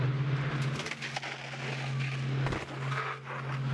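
A motor vehicle's engine running with a steady drone, with a few sharp knocks and crackles about a second in and again near three seconds.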